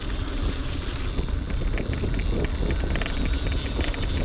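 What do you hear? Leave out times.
Steady rumble of a moving vehicle, with wind noise on the microphone.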